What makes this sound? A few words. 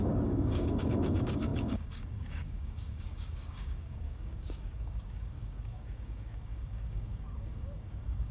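bamboo scraping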